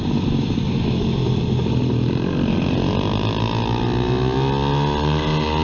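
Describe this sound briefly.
Onboard sound of a stock 140cc pit bike's single-cylinder four-stroke engine under race use. The revs climb repeatedly through the gears and drop off for corners.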